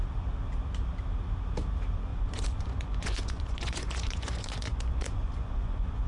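Thin plastic card sleeves crinkling as trading cards are slid in and handled, with a light click about one and a half seconds in, then a dense run of sharp crackles for about three seconds.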